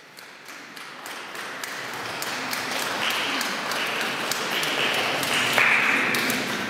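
Church interior ambience fading in from silence: scattered taps and knocks with a few short ringing tones around the middle, before any singing starts.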